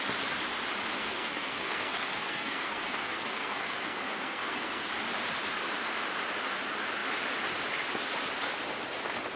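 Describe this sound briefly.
Steady rush of running water from a creek or waterfall.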